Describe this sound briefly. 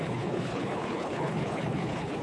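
Argo Wilis passenger train passing over the railway bridge.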